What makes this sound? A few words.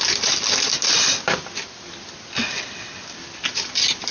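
scissors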